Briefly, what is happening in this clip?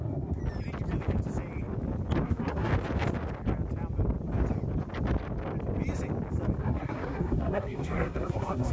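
A man talking, heavily garbled by wind buffeting the microphone.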